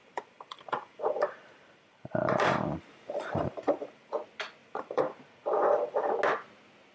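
3D-printed plastic chassis parts and circuit boards being handled and set down on a desk: a string of light knocks, clicks and scrapes, with a louder clattering scrape about two seconds in.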